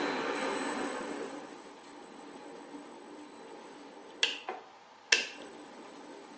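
A 1950s pillar drill's motor, run through a VFD, winding down over about two seconds on the drive's slow-down ramp. Then come two sharp clicks of the control switch about a second apart, over a faint steady high whine.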